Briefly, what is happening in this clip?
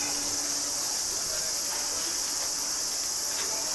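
A steady high-pitched buzzing drone, with a low steady hum beneath it and faint voices of passers-by.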